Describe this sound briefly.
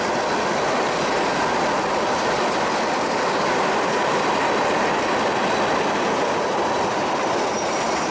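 Railroad cars rolling steadily past close by, a loud continuous rumble and clatter of steel wheels on the rails.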